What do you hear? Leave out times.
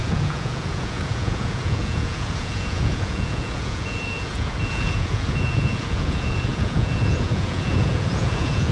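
Vehicle driving along a concrete road, heard from on board: a steady low engine and tyre rumble with wind buffeting the microphone.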